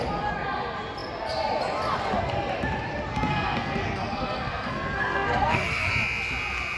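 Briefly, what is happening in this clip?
Basketball game in a gym: a ball bouncing on the court amid voices of players and spectators, echoing in the large hall.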